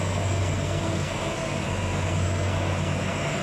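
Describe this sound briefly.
Heavy forage-harvesting machinery running steadily: the engine drone of a Claas Jaguar self-propelled forage harvester chopping maize.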